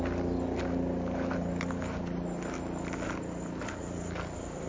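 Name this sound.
engine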